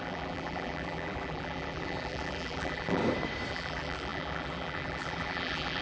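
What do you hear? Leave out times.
Jet engines of a Japan Airlines Boeing 767 running at low taxi thrust.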